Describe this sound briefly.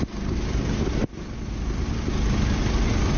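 Boat engine running steadily at speed, mixed with water rushing along the hull and wind on the microphone.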